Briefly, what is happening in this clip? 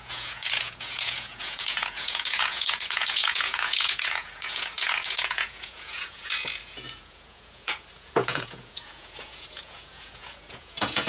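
Aerosol spray paint can hissing in short bursts.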